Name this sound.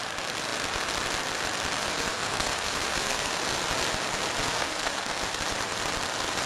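firecrackers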